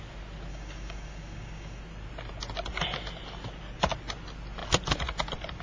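Typing on a computer keyboard: a run of irregular keystrokes that starts about two seconds in, the loudest strike near the end, over a faint steady hum.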